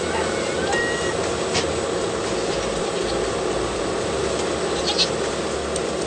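Bobcat T770 tracked skid steer's diesel engine idling steadily, with a goat bleating briefly near the end.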